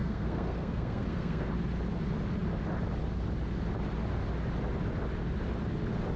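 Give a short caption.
A sightseeing ship's engines run with a steady low drone under the rushing of its churning wake, and wind buffets the microphone.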